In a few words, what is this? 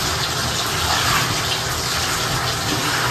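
bathtub water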